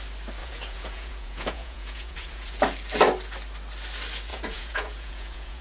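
A few scattered short knocks and taps, the loudest pair just past the middle, over a steady low hum.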